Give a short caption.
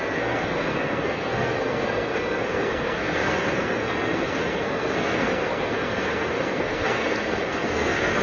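Freight train tank cars rolling past close by.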